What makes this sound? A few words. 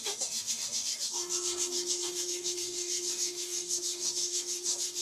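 hands rubbing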